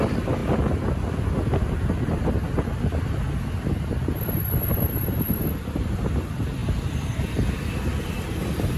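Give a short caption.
Motorcycle riding in city traffic: the bike's engine running under a steady rush of road noise, with cars and trucks around it.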